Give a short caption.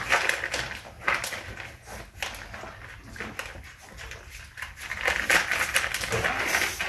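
Puppies eating dry kibble from metal food bowls and off the floor: irregular crunching, clicking and rattling.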